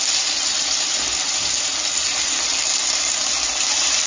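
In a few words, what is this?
frying chicken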